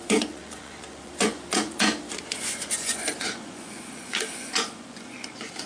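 Screwdriver prying and scraping at a sink's metal drain flange: about six sharp clicks as the tip catches and slips, with fainter scraping between them.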